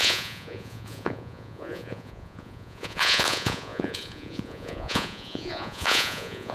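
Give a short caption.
Baseball bat hitting balls in a batting cage.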